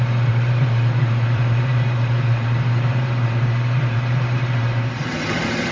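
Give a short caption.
Metal lathe running with a steady low hum while a carbide tool takes a roughing cut on a spray-welded shaft journal.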